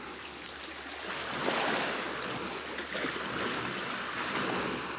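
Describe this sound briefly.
Choppy sea surf washing up over a sandy beach.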